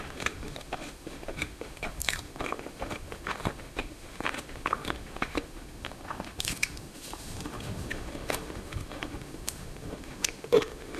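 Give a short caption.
Close-miked chewing and crunching of Napoleon cake, its thin brittle pastry layers with custard cream, in a dense run of small crackly bites and wet mouth sounds.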